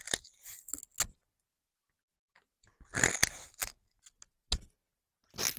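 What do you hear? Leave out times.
Sugarcane being peeled with the teeth and chewed.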